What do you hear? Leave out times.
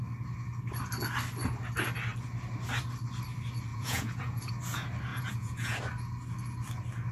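Husky-type dog panting and huffing in rough play with a kitten, with irregular scuffles and sharp clicks from paws and bodies on the carpet.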